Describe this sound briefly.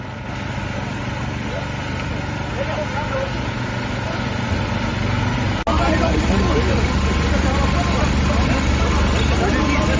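Crowd voices at a road accident scene.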